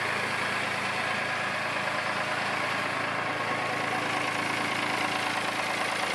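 David Brown 780 Selectamatic tractor's three-cylinder diesel engine idling steadily, a low even chug that neither rises nor falls.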